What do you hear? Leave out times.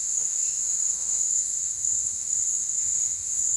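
A steady, high-pitched chorus of insects chirring in the plantation, with a few faint ticks.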